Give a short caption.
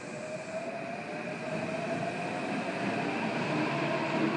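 Kintetsu 7020 series electric train pulling out and accelerating past: the VVVF inverter traction motors give several whines that climb slowly in pitch as it gathers speed. Under them, wheel and rail noise grows to its loudest as the cars pass close.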